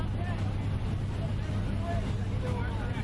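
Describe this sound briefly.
Steady low drone of a small propeller plane's engine heard inside the cabin in flight, with voices talking over it.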